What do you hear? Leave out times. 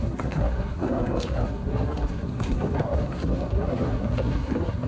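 Wind buffeting the microphone in a steady low rumble, with irregular splashes and drips of water as a double-bladed kayak paddle dips into choppy water, stroke after stroke.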